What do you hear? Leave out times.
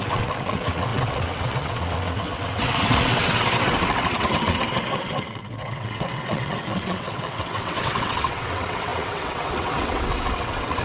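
Vintage Tri-ang Hornby OO-gauge model locomotive running on the layout, its small electric motor and wheels on the track making a steady rapid mechanical rattle, together with the chuffing of its tender's Realistic Steam Sounds mechanism, which is driven from the tender axle so it keeps pace with the train's speed. The sound swells and fades as the train passes closer and further away.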